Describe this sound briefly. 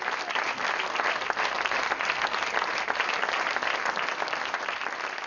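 Audience applauding.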